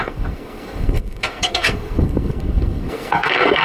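Sharp metal clicks and clinks as a clamp is handled on a steel bracket held in a jig, ending in a louder second of metal clatter and rattle.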